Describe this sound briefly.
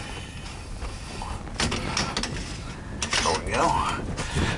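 A white plastic drain nut being screwed by hand onto a kitchen sink basket strainer: a few light clicks and scrapes of plastic on the threads.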